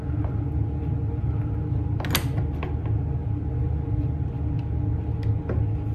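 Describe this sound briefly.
Light clicks and taps of hands working a fuel line onto a chainsaw's carburetor.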